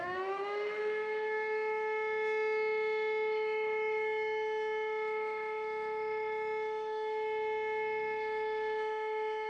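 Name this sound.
siren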